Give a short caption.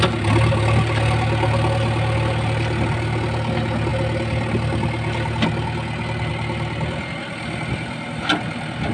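JCB 3DX backhoe loader's diesel engine running, its note strengthening for stretches as the hydraulic backhoe arm and bucket are worked, with a few sharp metallic knocks.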